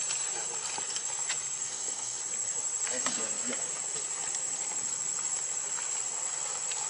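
Insects droning with a steady high-pitched tone, with a few faint crackles of dry leaves under a baby monkey's hands and feet.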